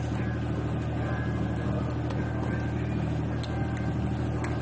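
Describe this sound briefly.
A steady low mechanical drone, like an idling engine or running machine, with faint scrapes and ticks from a knife working a gilthead sea bream on a plastic cutting board.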